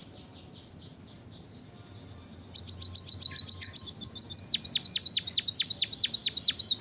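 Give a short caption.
White-headed munia (emprit kaji) singing.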